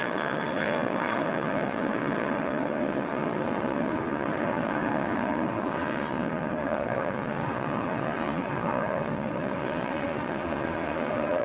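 Jet engines of a twin-engined airliner climbing away after takeoff, heard from the ground as a steady rushing jet noise that holds throughout.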